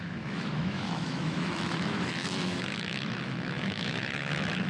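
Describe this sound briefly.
Motocross bike engines revving as the bikes ride through sand, their pitch wavering up and down.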